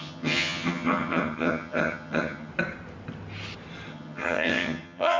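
A man coughing and spluttering on a mouthful of chicken nugget, a quick run of coughs into a napkin, about three a second, hard enough that food comes back out.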